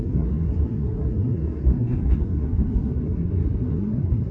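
Airliner cabin noise while the jet taxis onto the runway: a steady low rumble, with a thin steady hum that stops a little past halfway.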